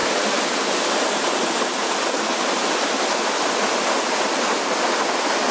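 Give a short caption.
Waterfall pouring over rock ledges into a plunge pool: a steady, loud rush of falling water.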